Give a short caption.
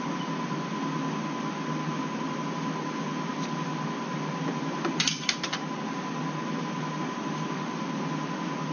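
Scattered metallic clinks and taps of a wrench on the brake line fittings at the front caliper as a brake line is being unthreaded and fitted.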